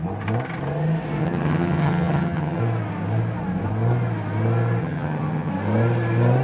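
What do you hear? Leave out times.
Jeep Wrangler engine revving through a muddy water hole.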